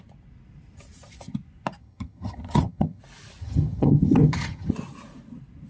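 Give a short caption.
A small blade scraping and cutting along the sealed edges of a cardboard smartwatch box, with scattered clicks, knocks of the box against a table and rubbing of cardboard as it is turned and opened.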